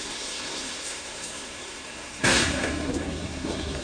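Acorn vacuum toilet flushing: water rinsing into the bowl, then about two and a half seconds in a sudden loud whoosh as the vacuum sucks the bowl empty, settling into a steady low rush.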